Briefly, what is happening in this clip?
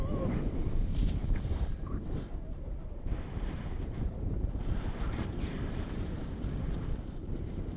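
Wind buffeting the microphone of a camera held out in flight under a tandem paraglider: a loud, rough rumble that swells and eases in gusts.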